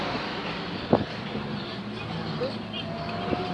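A car engine running and moving along the street, with one sharp knock about half a second in and a thin high tone near the end.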